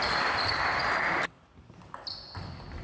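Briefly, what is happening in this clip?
Table tennis rally: the plastic ball clicks sharply off the bats and table again and again.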